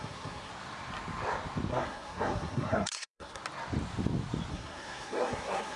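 A camera taking a still photo while it records: a short high click about two and a half seconds in, then the sound cuts out for a moment. Under it, low irregular crunching from a miniature pony eating feed from a plastic bucket.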